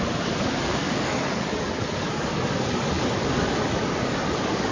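Sea surf washing onto a sandy beach, a steady rushing noise.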